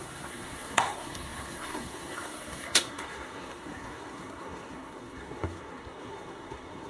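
Fish curry bubbling at a simmer in a pan, with a spatula knocking against the pan twice in the first half; the second knock is the sharper and louder. The bubbling fades over the second half as the stove is switched off.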